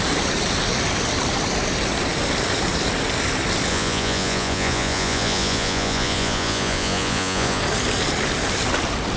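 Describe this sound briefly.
Small waterfall pouring steadily onto a man sitting beneath it and splashing into a shallow pool.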